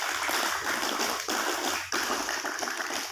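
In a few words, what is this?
applause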